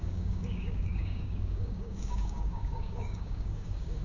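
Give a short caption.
Outdoor garden ambience: a steady low rumble.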